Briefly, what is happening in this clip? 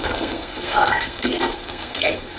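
A metal spatula stirs and scrapes onion and garlic paste frying in a metal kadai, in a run of short scraping strokes over a light sizzle.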